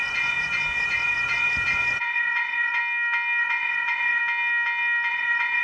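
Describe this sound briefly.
Railroad grade-crossing warning bell ringing on and on, a fast, even, metallic ding repeated without a break while the gates are down.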